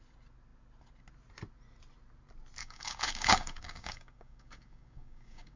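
A hockey card pack's wrapper being torn open, a crackly tearing lasting about a second and a half midway through. A few light clicks of cards being handled come before it.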